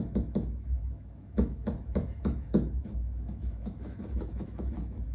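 Rapid, even tapping, about three to four sharp taps a second, in two short runs with a pause between, made by hand to call a wandering puppy back.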